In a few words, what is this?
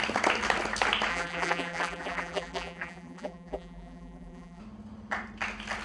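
applause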